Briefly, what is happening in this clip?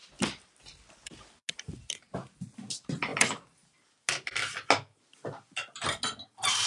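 Irregular knocks and rustles of handling.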